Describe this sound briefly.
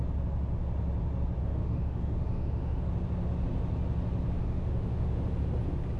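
Steady drone of a semi-truck's engine and tyre noise at highway speed, heard inside the cab. The sound is strongest in the low end and has no sudden changes.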